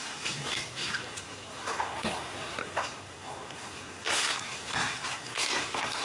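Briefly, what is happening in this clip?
Handling noise of a handheld camera: scattered clicks and knocks with short bursts of rustling.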